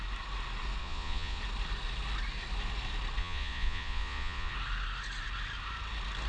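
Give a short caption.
Kart engine running flat out at racing speed, recorded onboard, with other karts' engines close by. The engine note shifts in pitch a few times along the way over a constant low rumble.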